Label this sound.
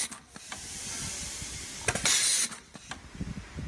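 crimping machine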